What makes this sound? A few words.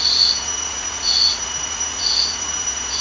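lathe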